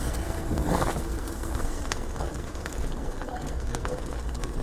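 A slotted spatula stirring and fluffing cooked rice in a stainless steel pot, a soft rustling broken by a few light clicks of the spatula against the pot.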